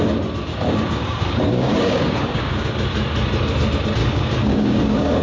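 Enduro motorcycle engine revving, its pitch rising and falling as the throttle is worked.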